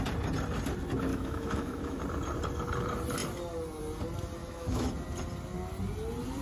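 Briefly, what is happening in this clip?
Automated side-loader garbage truck picking up a wheeled cart: the engine revs and the hydraulic arm whines as it grabs, lifts and tips the cart, with clanks and bangs as the cart is emptied and shaken and one loud bang as it is set back down.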